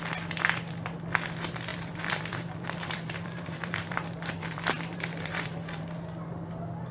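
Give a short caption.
Plastic bubble-wrap packaging being crinkled and pulled apart by hand.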